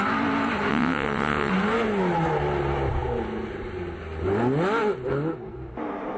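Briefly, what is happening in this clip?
Millington Diamond four-cylinder rally engine driven hard, its pitch climbing and dropping again and again as it revs up, shifts and lifts off.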